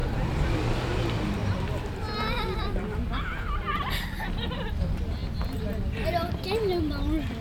Soundscapes > Urban
Subject : Walkthrough of the newly built bridge walk connecting Pratgraussal and the Cathedral. Going from the northern side to the cathedral side. Date YMD : 2025 06 09 (Monday) 10h47 Location : Pratgraussal Albi 81000 Tarn Occitanie France. Outdoors Hardware : Tascam FR-AV2, Soundman OKM1 Binaural in ear microphones. Weather : Clear sky 24°c ish, little to no wind. Processing : Trimmed in Audacity. Probably a 40hz 12db per octave HPF applied. (Check metadata) Notes : That day, there was a triathlon going on.